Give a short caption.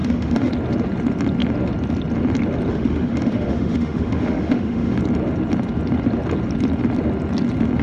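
GE dishwasher running mid-cycle: a steady hum from its pump with water spraying and sloshing inside the tub.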